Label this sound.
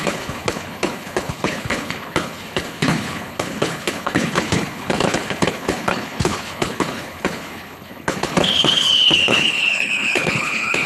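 fireworks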